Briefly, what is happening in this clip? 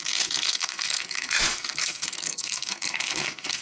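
Trading card pack wrapper crinkling as it is handled and torn open.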